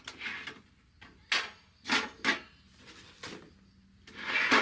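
Knocks and clatter of a portable gas grill and butane canister being handled and set on a wooden picnic table, with several separate knocks. A longer, louder scrape comes near the end.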